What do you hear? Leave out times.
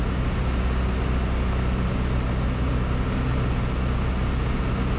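Cessna 152's four-cylinder Lycoming engine and propeller running steadily in flight, heard inside the cabin.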